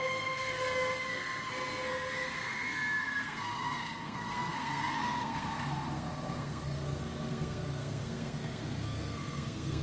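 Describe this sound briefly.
COSEN C-520-NC industrial band saw cutting through a bundle of shafting: a steady low motor hum under a high, ringing whine from the blade.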